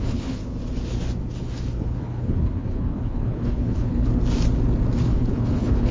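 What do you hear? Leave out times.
Thin plastic carry-out bag and foil rustling and crinkling in quick, irregular bursts as a takeout order is bagged, over a steady low hum.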